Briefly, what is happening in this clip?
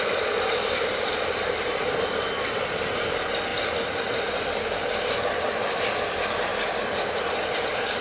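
A large container ship's machinery droning steadily as the ship passes close by.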